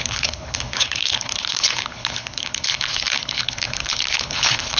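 Plastic fig bar wrapper crinkling in the hands as it is pulled open: a run of irregular crackles.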